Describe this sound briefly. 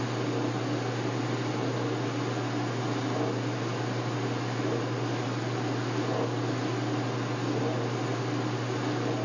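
2016 Speed Queen top-load washing machine in its final spin, its belt-driven tub running with a steady, even hum that does not change.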